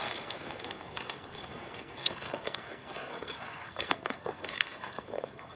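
Dry fallen leaves and twigs crunching and crackling underfoot in irregular snaps and rustles, loudest about the start.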